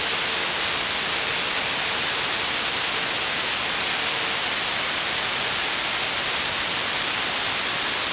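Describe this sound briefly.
Steady radio static from an SDRplay RSP1A receiver tuned to CB channel 6 (27.025 MHz): a hiss of band noise on an empty channel between skip transmissions.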